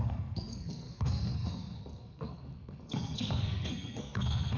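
Basketball bouncing on an indoor gym court: a few hard, irregularly spaced dribbles that ring out in the large hall, with short high squeaks in between.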